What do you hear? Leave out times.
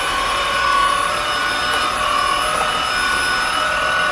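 Tineco A10 Hero cordless stick vacuum switched on.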